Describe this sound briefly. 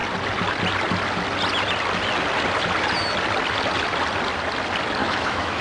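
Steady, even hiss of machinery running.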